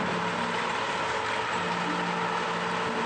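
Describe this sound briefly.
Garbage truck engine running steadily at low speed.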